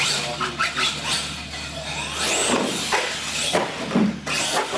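Radio-controlled monster truck's electric motors whining, rising and falling in pitch as it is throttled on and off, with a few sharp knocks near the middle.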